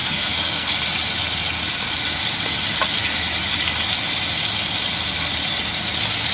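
Beef roast searing in hot olive oil in a stainless steel pot: a steady sizzle, over a low steady hum, with a couple of light clicks of metal tongs against the pot about two and a half seconds in.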